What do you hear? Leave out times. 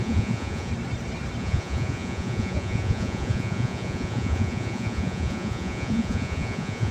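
Steady road and engine rumble of a car driving at highway speed, heard from inside the cabin, with a faint steady tone over it.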